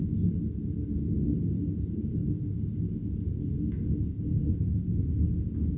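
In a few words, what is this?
cricket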